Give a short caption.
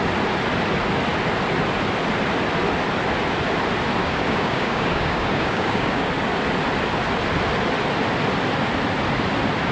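Whitewater river rapids rushing steadily, a continuous loud wash of churning water.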